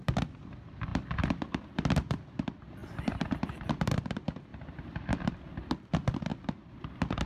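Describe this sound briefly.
Aerial fireworks going off in a rapid, continuous barrage: many loud booms from bursting shells, with sharp bangs following close on one another.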